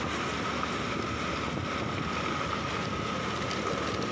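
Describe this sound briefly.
Wind rushing over the microphone together with a motorcycle's engine and road noise while riding along in traffic, steady throughout.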